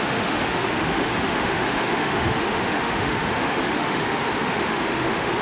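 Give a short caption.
Waterfall: a steady, even rush of water spilling in small cascades over flat rock ledges.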